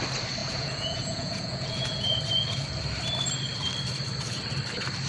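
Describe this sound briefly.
Outdoor ambience: a steady high insect drone with short bird chirps now and then, and a few faint clicks of paper being folded.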